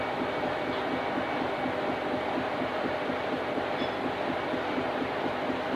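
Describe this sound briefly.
Fishing trawler's engines and deck machinery running steadily: a constant hum under a loud, even mechanical din.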